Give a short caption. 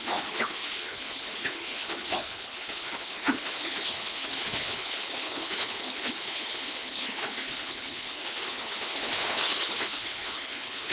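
Steady high-pitched outdoor hiss that swells and fades a few times, broken by several short sharp ticks.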